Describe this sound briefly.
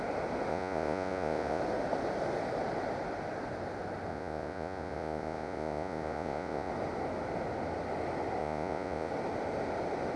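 Ocean surf breaking and washing up the beach, a steady rushing, with wind buffeting the microphone.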